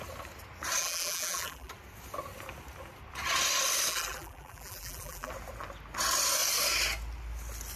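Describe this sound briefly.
Earthwise 18-inch manual reel mower pushed through tall grass.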